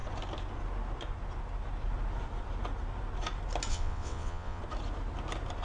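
Light plastic clicks and taps as hard plastic dash button-housing parts are handled and pressed into place, with a few sharper clicks about three and a half seconds in and just before the end, over a faint steady low hum.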